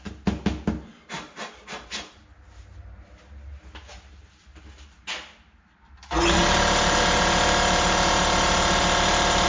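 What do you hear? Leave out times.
A few knocks and bumps.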